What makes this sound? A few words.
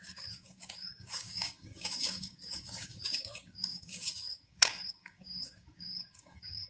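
insect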